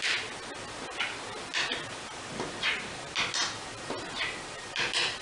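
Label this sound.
game pieces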